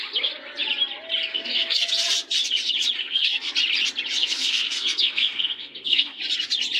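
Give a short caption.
A flock of caged pet birds, budgerigars and small finches, chirping and chattering continuously, with a few low held notes among the chirps.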